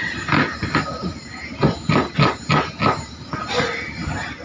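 Kitchen knife chopping shallots and garlic on a plastic cutting board: a string of short sharp knocks, irregular, roughly two a second.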